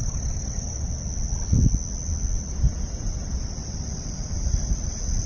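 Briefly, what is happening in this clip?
Steady, high-pitched insect chorus droning without a break, over a low rumble.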